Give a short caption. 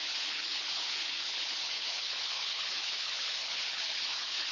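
Small waterfall pouring between boulders and splashing onto rock: a steady, unbroken hiss of falling water.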